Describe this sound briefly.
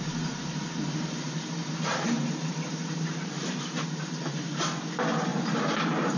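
Sheet-metal jacket panel of a Crown gas boiler being handled and fitted back on.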